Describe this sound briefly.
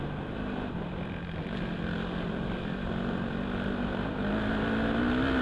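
Dirt bike engine heard from the rider's helmet camera, running steadily along a trail with the revs rising and falling.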